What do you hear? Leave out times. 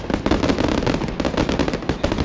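A daylight aerial fireworks display firing a rapid, almost unbroken barrage of bangs and crackling explosions.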